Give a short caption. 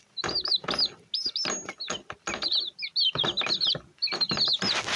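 Young chicks cheeping continually in high, rapid peeps. Louder bursts of scuffling noise come several times as they move about the cage and peck at the hanging mirror toy.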